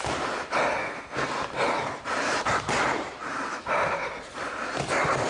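Hard, quick breathing close to the microphone, a sharp breath every half second to a second, with thuds and knocks from gloved punches and bodies colliding during sparring.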